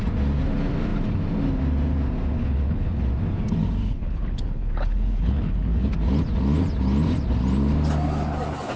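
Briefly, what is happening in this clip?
Triaxle dump truck's diesel engine running on the road, its pitch rising and falling several times.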